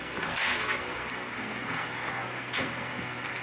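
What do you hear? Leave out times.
A few light clicks and knocks from a disassembled smartphone's parts being pressed and handled on a work table.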